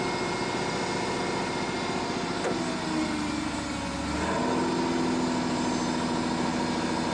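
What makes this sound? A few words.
forklift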